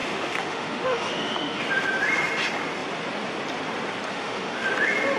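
Outdoor ambience: a steady hiss, with a two-note whistled call that steps up in pitch, heard twice, about one and a half seconds in and again near the end, plus a higher single whistled note just before the first call.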